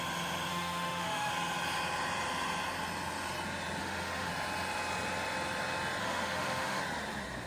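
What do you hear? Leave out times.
Kubota L6060 tractor running with its rear-mounted snowblower.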